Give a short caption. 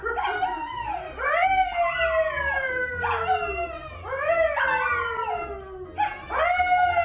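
A man and two dogs, a yellow Labrador retriever and a brown poodle, howling together: a long string of overlapping howls, each sliding down in pitch.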